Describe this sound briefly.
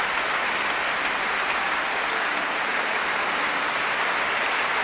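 Concert audience applauding steadily.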